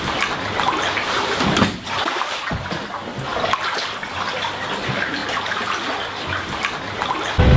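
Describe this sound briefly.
Floodwater sloshing and trickling as a broom pushes it across a flooded shop floor.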